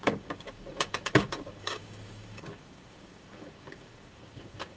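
Plastic interior door trim of a 2002 Mitsubishi Pajero being prised and pulled loose around the door handle: a series of sharp plastic clicks and knocks, thickest between about one and two seconds in, with a few more near the end.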